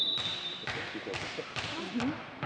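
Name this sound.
referee whistle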